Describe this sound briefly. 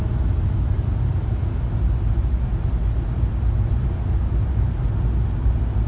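Road and engine noise heard inside a moving car's cabin in freeway traffic: a steady low rumble.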